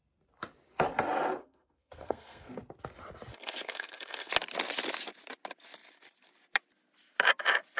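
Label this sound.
wrapping paper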